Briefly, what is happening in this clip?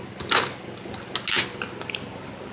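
A few brief, sharp clicks and rustles from a hand handling a plastic toy ladder fire truck, spread out with quiet between them.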